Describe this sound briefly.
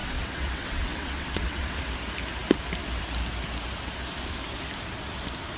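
Steady rain falling, with scattered single drops standing out as sharp ticks.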